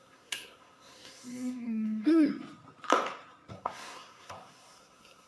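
Cardboard food boxes handled on a table, with a few light knocks, a short hummed voice sound a couple of seconds in, and a sharp burst a little past halfway that is the loudest sound.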